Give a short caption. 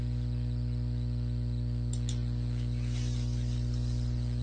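Steady low electrical hum with a faint hiss: the recording's background noise, with no other sound.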